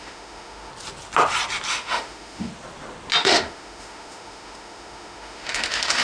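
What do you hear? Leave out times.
Raw pork tenderloin and its plastic packaging handled on a plastic cutting board over a wooden board.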